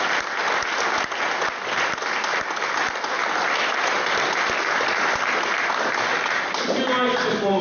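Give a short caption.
Concert audience applauding: dense, steady hand-clapping throughout, with single sharp claps standing out close by.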